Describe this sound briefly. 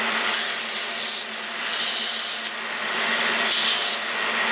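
A wooden whirligig wing blade is pressed against a running narrow vertical sanding band. It gives spells of rasping hiss, each time the wood bears on the abrasive, over the machine's steady motor hum.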